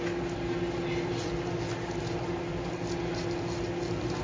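A steady machine hum holding one constant tone, under faint soft ticks and squelches of a fork pulling apart very tender braised pork leg.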